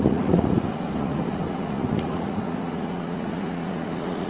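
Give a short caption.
A steady low hum from an idling vehicle engine over light outdoor background noise.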